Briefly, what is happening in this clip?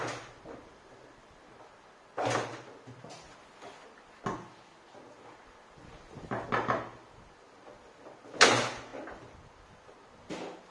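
Foosball being played: sharp, irregular knocks and clacks as the ball is struck by the plastic figures and bangs against the table walls.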